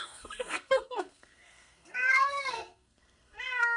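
Domestic cat meowing: two drawn-out meows, each rising and then falling in pitch, about two seconds in and near the end. A short burst of noisier sounds comes first, at the start.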